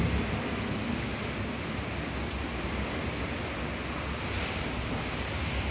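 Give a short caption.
Heavy rain and strong wind of a storm.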